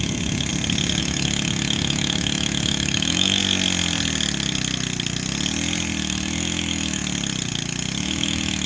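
Small single-cylinder Chinese motorcycle engine running, then revved up and down several times from about three seconds in, its pitch rising and falling in waves, while it pulls against a heavily loaded cart.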